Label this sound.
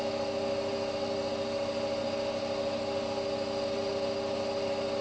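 lathe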